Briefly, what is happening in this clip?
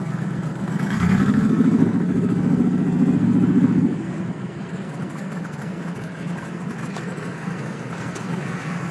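A vehicle engine running steadily.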